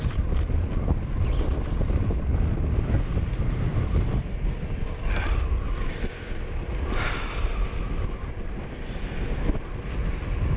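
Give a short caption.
Wind rushing over the rider's microphone while riding a scooter, with the engine running steadily underneath as a low rumble.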